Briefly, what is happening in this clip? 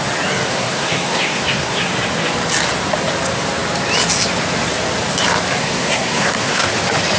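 Outdoor ambience: a steady insect hiss with birds chirping briefly now and then, and scattered small clicks and ticks throughout.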